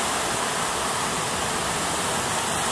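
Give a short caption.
Steady rush of a mountain stream's falling water, a dense even hiss.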